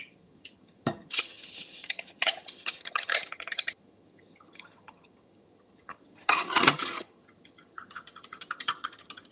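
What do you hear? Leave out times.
A string of separate kitchen sounds with quiet gaps between them: dishes and cutlery clinking, and a long metal stirrer clinking in a glass mug as a drink is stirred.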